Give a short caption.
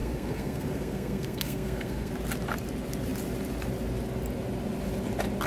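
A fork working through a salad in a plastic bowl: a few light, irregular clicks and soft squishes over a steady low background hum.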